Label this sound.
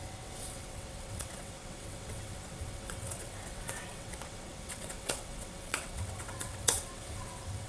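keyboard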